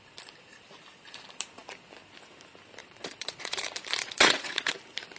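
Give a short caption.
Plastic packaging bag and a paper instruction leaflet crinkling as they are handled and unfolded, in three spells of rustling, with a few short sharp clicks in the quieter stretch between them.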